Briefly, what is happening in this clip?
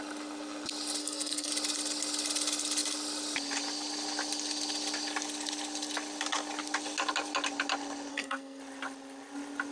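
Prawns sizzling and crackling in hot oil in a frying pan, with a wooden spatula stirring and scraping against the pan, over a steady low hum.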